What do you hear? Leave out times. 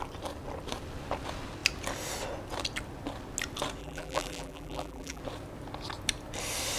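Close-up eating sounds: irregular crunching and chewing of papaya salad with chicken feet and raw vegetables.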